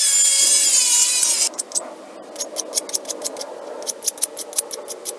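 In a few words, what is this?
blade scraping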